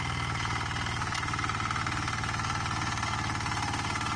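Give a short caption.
Weima walk-behind tractor's single-cylinder engine running steadily under load as it pulls a homemade potato digger through the soil.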